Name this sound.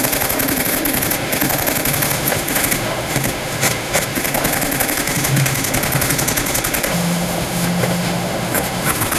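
felting needle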